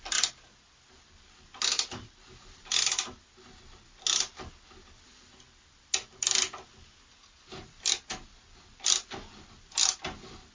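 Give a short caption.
Homemade metal lathe's carriage and cross slide being worked by hand.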